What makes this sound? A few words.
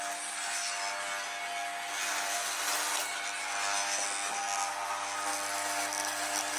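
hair clipper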